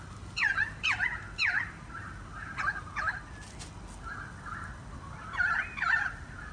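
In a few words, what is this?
animal call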